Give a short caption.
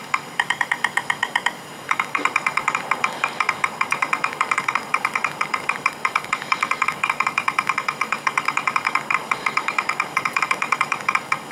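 Rapid two-thumb typing on an HTC One touchscreen keyboard running stock Android 4.3.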